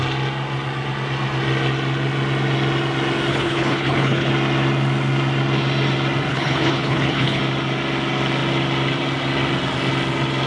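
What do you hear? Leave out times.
Combine harvester engines running steadily in the derby arena, a deep even drone.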